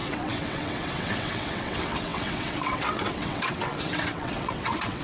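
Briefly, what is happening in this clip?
Automatic wood dowel-hole drilling machine running: a steady hiss and hum.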